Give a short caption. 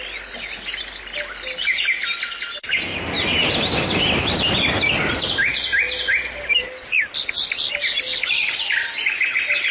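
A chorus of small songbirds chirping and trilling all through.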